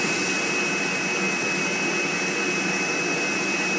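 Jinbao flat-bed screen printing machine running, a steady whirring noise with a constant high whine. A short hiss right at the start.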